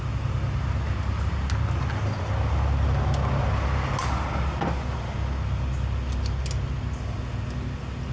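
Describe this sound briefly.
A steady low hum in the background.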